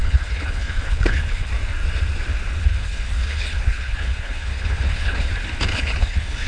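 Steady, fluttering low rumble of wind on the microphone and a conveyor lift carrying snow-tubers uphill, with a couple of faint clicks.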